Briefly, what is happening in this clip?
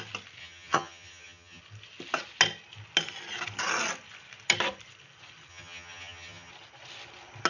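A spatula stirring vegetables in a non-stick wok.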